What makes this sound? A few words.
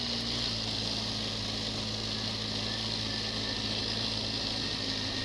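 ATV engine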